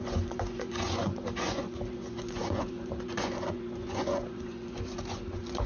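Scraping out the inside of a small pie pumpkin with a handheld scraper: irregular scratching strokes against the pumpkin's flesh, with small clicks and knocks.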